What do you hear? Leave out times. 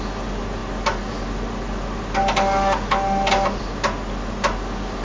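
Floppy disk drive reading during a file copy.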